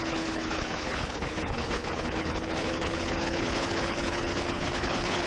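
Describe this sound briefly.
Motorcycle engine running hard at speed under heavy wind rush over the microphone, its note climbing and dropping back several times as the rider works through the gears.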